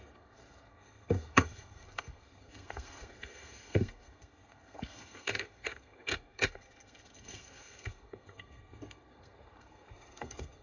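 Plastic housing and small metal parts of a Bosch GWB12V-10 cordless angle drill being handled while it is put back together: scattered clicks and knocks, with a quick run of them about five and a half seconds in, and a few short rubbing sounds.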